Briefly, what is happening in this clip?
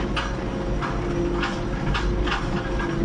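New Holland TD110 tractor's diesel engine running steadily under load, heard from inside the cab while it pulls a cultivator. A steady hum is overlaid by constant irregular rattling and clattering.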